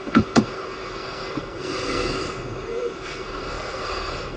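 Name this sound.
clicks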